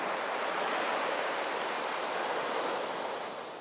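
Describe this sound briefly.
Heavy storm surf breaking on a rocky shore.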